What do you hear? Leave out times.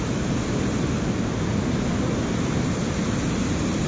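Steady roar of water pouring over a dam spillway.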